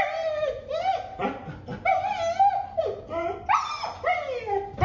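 Siberian husky screaming and yowling in a back-to-back string of short calls that rise and fall in pitch, protesting while her undercoat is brushed out.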